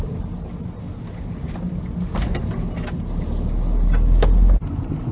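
A car's engine and road noise heard from inside the cabin through a dash cam while it drives slowly through a turn, with a few sharp clicks. A low rumble builds to its loudest about three and a half to four and a half seconds in, then cuts off suddenly.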